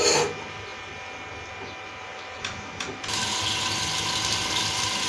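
Onion and tomato masala sizzling faintly in a wok under a metal lid, a fine crackle that grows louder about three seconds in. A short knock at the very start, as of the lid settling on the pan.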